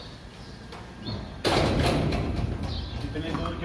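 A sudden loud knock about one and a half seconds in, followed by a second or so of rattling noise that fades; a short voice comes near the end.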